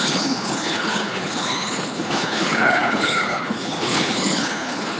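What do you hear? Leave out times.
Steady, dense din of a busy bumper-car rink: the cars running and bumping, with many short high squeals scattered throughout.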